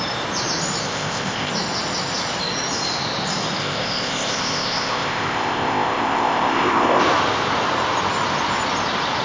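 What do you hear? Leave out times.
Outdoor ambience: a steady noise bed with birds chirping now and then.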